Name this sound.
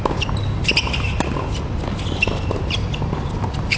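bird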